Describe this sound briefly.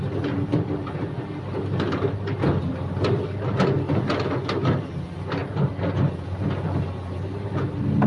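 Kobelco hydraulic excavator digging, its engine running under load while the bucket scrapes and knocks through soil and rock in a rapid run of clatters.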